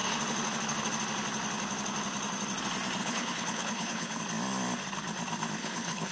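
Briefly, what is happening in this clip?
Aixro Wankel rotary kart engine on track at full throttle, its pitch climbing steadily along the straights and dropping sharply each time the driver lifts off for a corner, several times over.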